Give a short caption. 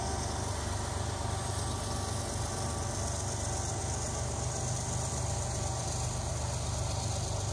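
Freight train of covered hopper cars rolling past on the rails.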